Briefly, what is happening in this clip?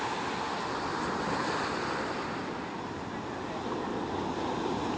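Pacific surf breaking and washing up the beach: a steady rush of waves that swells and eases in slow surges.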